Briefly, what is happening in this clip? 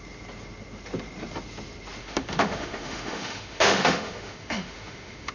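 A plastic crate of bottles handled and slid along a metal roller conveyor: several separate knocks and rattles.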